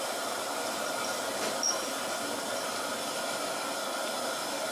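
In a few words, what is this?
background noise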